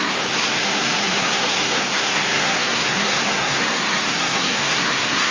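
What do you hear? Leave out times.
Jacuzzi water jets churning and bubbling the pool water, with a spray nozzle pouring onto the water: a steady, loud rush of water that does not let up.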